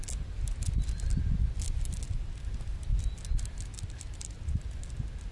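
A fishing net being handled on the grass: irregular light clicks and rustles over a low rumble.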